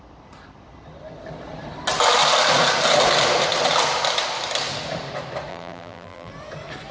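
Steel washers clattering up onto a forklift-mounted magnetic sweeper bar as it runs over them: a dense metallic rattle that starts suddenly about two seconds in and fades over the next few seconds. Underneath, the forklift's motor whine rises slowly in pitch as it drives forward.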